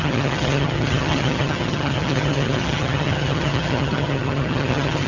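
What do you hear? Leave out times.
Steady road noise heard inside a car driving through heavy rain: tyres on the wet road and rain on the car over a low, even drone.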